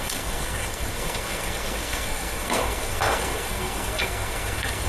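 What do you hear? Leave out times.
Shiitake and white beech mushrooms, shrimp and bell pepper sizzling in oyster sauce in a stone-coated nonstick wok. A wooden spatula stirs them, scraping and knocking against the pan at irregular intervals.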